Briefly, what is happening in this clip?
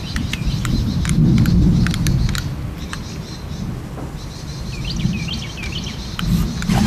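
LEGO Technic remote-control car's small electric motors whirring in bursts as it drives over concrete, the whine rising and falling in pitch as it speeds up and slows. Scattered clicks and a low rumble come in between the bursts.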